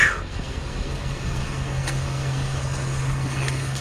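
A motor vehicle engine running with a steady low hum over outdoor background noise, with a brief squeak right at the start.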